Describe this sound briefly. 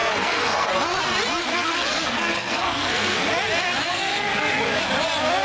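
Several radio-controlled racing buggies' small engines running hard around the track together, their overlapping high-pitched whines rising and falling constantly as they accelerate and back off through the corners.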